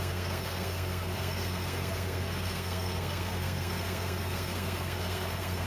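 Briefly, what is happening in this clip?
Amtrak California diesel locomotive's engine running steadily at idle, a loud constant low drone with a faint steady whine above it.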